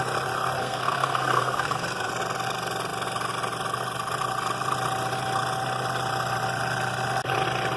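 Scroll saw running steadily, its blade cutting through a half-inch poplar bowl blank.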